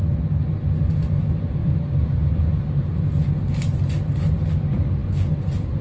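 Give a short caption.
A kitchen knife slicing kernels off a grilled corn cob.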